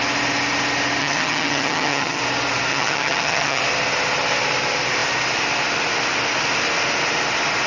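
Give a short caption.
Heavy diesel engine running steadily while concrete is discharged down a mixer chute into a tremie hopper.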